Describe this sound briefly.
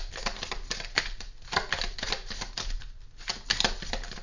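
A deck of oracle cards being shuffled by hand: a fast, continuous run of card clicks and flutters with a few short pauses, as the reader looks for the next card to come out.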